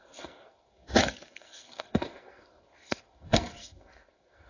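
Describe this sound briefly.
Fiskars IsoCore XXL splitting maul striking and splitting firewood rounds.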